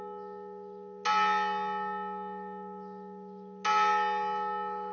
Bolulla - Province d'Alicante - Espagne
4 coups cloche 1 (les heures) + 19h (7 coups - 2 fois - cloche 2) + ce qui semble être un Angélus (cloche 2).
ZOOM F3 + AKG 451B